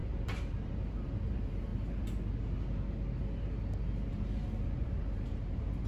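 MTR Kwun Tong Line C-train running underground, heard inside the passenger car: a steady low rumble from wheels and running gear, with a few sharp clicks.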